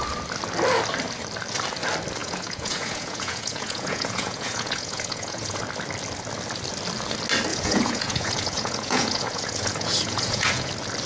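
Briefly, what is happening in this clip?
A pot of keema and potato curry simmering with a steady bubbling hiss, while a spatula stirs it and a ladle scrapes the pan. Several sharp knocks and clinks come from the utensils.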